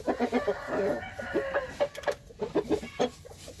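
Thai rooster clucking in a quick run of short calls, with a longer drawn-out call about a second in.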